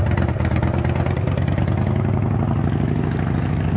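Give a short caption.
Motorcycle engines running close by, the pitch rising and falling as they rev.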